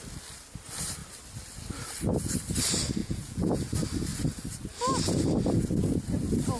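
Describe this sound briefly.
Crunching steps and scrambling on frozen snow and rock.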